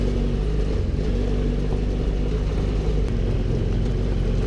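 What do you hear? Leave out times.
Adventure motorcycle engine running steadily under way, a constant low drone.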